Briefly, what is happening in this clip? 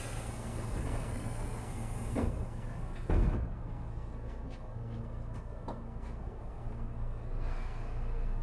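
Inside a Tobu 10030 series commuter train car.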